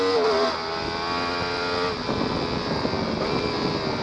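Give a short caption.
Sport motorcycle engine heard from on board at speed, with wind noise.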